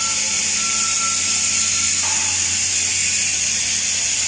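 Steady fabrication-shop machinery noise: a constant low hum under a broad hiss, with a faint high whine that stops about two seconds in.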